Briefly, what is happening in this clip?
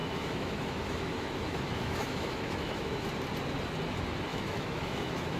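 Airbus A319 takeoff heard from the cockpit: a steady loud rush of the engines at takeoff power and of the airflow, with the rumble of the wheels rolling on the runway.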